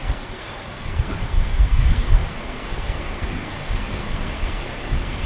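Pedestal electric fan running at its second speed, its airflow picked up by a dynamic microphone fitted with its windscreen as a low, gusty rumble that grows louder about a second in as the fan speeds up. A single click comes right at the start.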